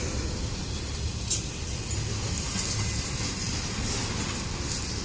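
Intermodal freight train's well cars, loaded with containers and trailers, rolling slowly past: a steady rumble of steel wheels on the rails, with a few brief high clicks.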